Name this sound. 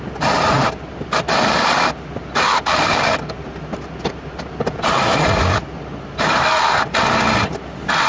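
cordless drill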